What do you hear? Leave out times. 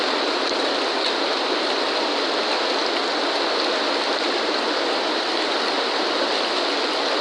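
Steady rushing of a fast-flowing, turbulent river: an even hiss of moving water that holds unchanged throughout.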